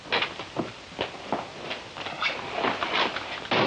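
Light, irregular clicks, knocks and clothing rustle as a spring-loaded derringer holster rig is unstrapped from a man's arm, with a louder knock near the end.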